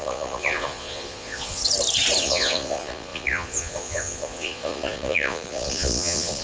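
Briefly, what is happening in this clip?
Wild birds chirping and calling, many short quick falling notes.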